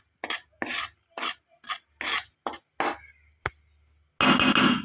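Metal spoon scraping against the side and bottom of a metal bowl in short strokes, about two a second, while mixing thick idli batter with a fried tempering. There is a sharp tap partway through and one longer scrape near the end.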